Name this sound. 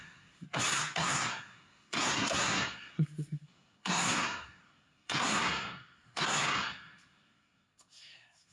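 punching bag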